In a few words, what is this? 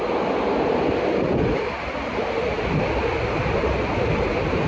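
street traffic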